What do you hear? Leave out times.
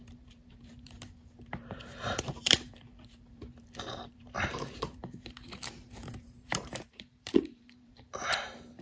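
Sticker decal being peeled and pressed onto a hard plastic toy piece by hand: irregular soft rustles, crinkles and small plastic clicks.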